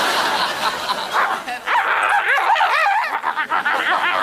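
Studio audience laughter dies away, then a dog barks in a quick run of short, high yaps.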